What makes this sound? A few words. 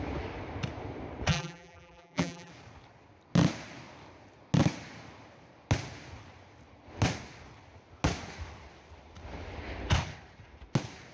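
fireworks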